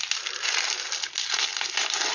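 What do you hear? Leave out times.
Foil wrapper of a Yu-Gi-Oh booster pack crinkling and crackling in the hands as it is handled.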